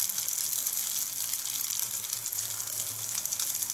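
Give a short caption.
Egg-soaked bread slices sizzling in ghee on a hot cast-iron tawa, a steady crackling fry with many small pops.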